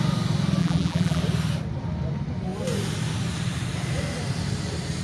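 Handheld paint spray gun hissing as it sprays, over a low steady hum. The hiss stops for about a second near the middle, starts again, and cuts off near the end.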